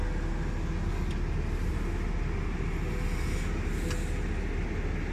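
Steady low rumble of a running road vehicle, engine and road noise, even throughout.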